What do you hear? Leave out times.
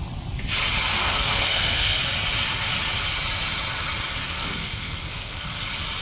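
Firefly Alpha rocket's first-stage engines during ascent: a low rumble.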